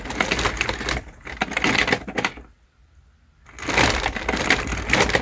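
3D-printed dual-cone pulse motor rattling with rapid dense clicking as its rotor is turned slowly by hand, in two spells with about a second of silence between them.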